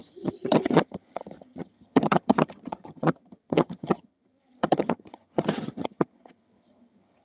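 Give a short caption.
Irregular knocks, clicks and rustling from a phone being handled and moved about close to its microphone.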